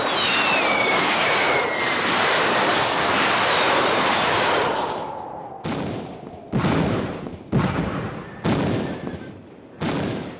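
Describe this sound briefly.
Congreve rockets fired in a salvo.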